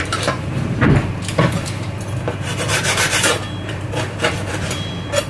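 A knife sawing through a crisp oven-baked tortilla wrap in a series of short scraping strokes, with a duller knock about half a second in.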